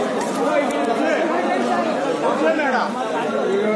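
A crowd of men talking at once: overlapping chatter, with no one voice standing out.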